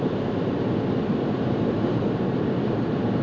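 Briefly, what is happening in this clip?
Steady tyre and wind noise of a Volkswagen up! city car driving at about 126 km/h, heard from inside the cabin, with no engine note standing out.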